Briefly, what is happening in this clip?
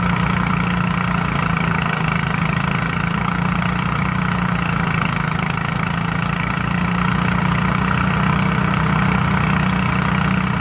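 Engine-driven rice threshing machine running steadily while rice sheaves are fed into its threshing drum, a continuous low engine hum with a noisy whirr on top.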